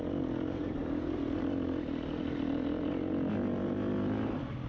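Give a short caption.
Enduro dirt bike engine running under load while being ridden, its revs repeatedly rising and falling as the throttle opens and closes.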